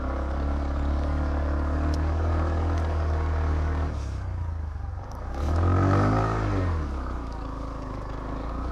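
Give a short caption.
Yamaha R15M motorcycle's single-cylinder engine running under way, its pitch shifting as the revs change.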